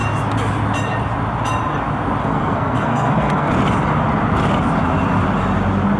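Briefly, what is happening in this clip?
Hong Kong double-decker electric tram running along its rails, heard from the upper deck: a steady running noise with a low motor hum that shifts in pitch.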